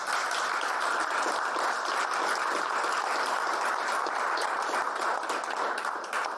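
Audience applauding: many hands clapping together, starting right away and dying off near the end.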